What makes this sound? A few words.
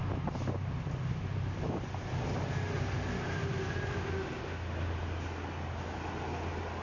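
train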